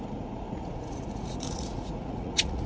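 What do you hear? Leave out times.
Car driving slowly over a rough gravel road, heard from inside the cabin: a steady low rumble of tyres and engine.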